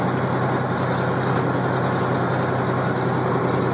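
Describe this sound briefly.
Steady engine drone and tyre noise heard inside the cabin of a vehicle driving along at a constant speed, with a low hum that holds one pitch.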